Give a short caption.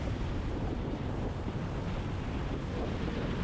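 A small passenger ferry's engine runs steadily under wind noise on the microphone and the rush of water, as the boat motors in to a wharf.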